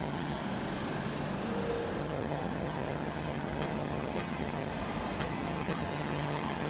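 ÖBB railjet passenger coaches rolling past: a steady rumble and hum, with a few sharp wheel knocks over rail joints about three and a half to five and a half seconds in.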